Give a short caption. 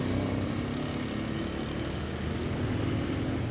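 Steady road traffic noise of passing vehicles.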